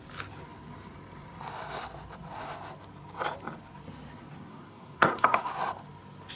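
Taped-together Bakelite projector parts being handled on a workbench: soft scrapes and rubbing with a few light clicks and knocks, the loudest cluster about five seconds in.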